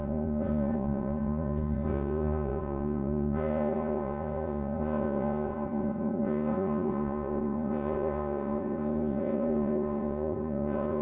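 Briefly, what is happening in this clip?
The large Osanna bell of the Nikolaikirche, bell 1, tuned to g°, swinging and ringing on its own. Its clapper strikes at a slow, even rhythm, and each stroke renews a long ringing tone over a deep hum.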